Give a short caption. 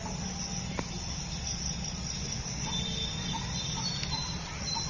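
Steady high-pitched insect drone over a low rumble on the microphone.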